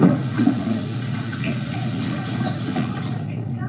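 Water running from a kitchen tap as a green pepper is rinsed under it, a steady rush, with a single knock just after the start. A low steady hum lies underneath.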